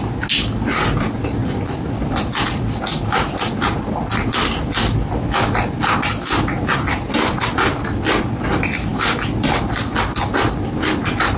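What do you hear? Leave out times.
Close-miked chewing and biting of a mouthful of fish curry and rice.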